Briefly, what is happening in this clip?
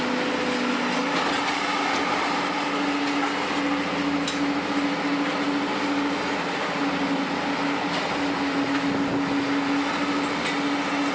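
Heavy hydraulic scrap-handling machinery running steadily: a constant drone with one strong hum, from the Bonfiglioli Squalo 2000 inclined shear and the material handler feeding it. Faint clanks of scrap metal come through as the grab works over the shear box.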